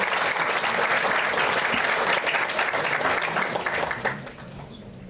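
Audience applauding, dense clapping from many hands that dies away a little over four seconds in.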